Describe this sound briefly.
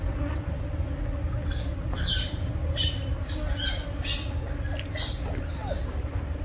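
Otters chirping.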